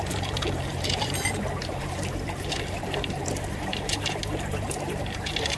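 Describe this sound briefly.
Water trickling steadily, with many small sharp clicks as pearls and shell are handled in an opened giant freshwater pearl mussel.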